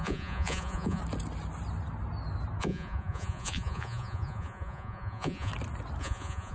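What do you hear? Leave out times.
Axe chopping into a cottonwood log with a 5.5 lb Kentucky pattern axe head.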